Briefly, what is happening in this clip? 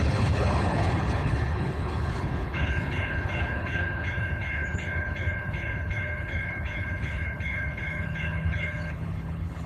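A train passing and slowly moving away, a heavy low rumble of wheels on rail that fades.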